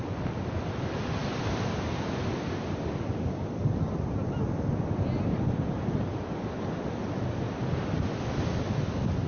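Ocean surf breaking and washing up the beach, with wind buffeting the microphone. The wash swells about two seconds in and again near the end.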